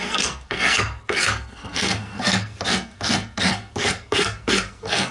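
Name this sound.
wood scraping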